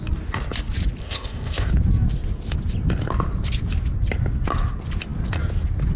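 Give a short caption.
Pickleball paddles striking a plastic pickleball in a fast doubles rally: a string of sharp pops at uneven intervals, over low wind rumble on the microphone.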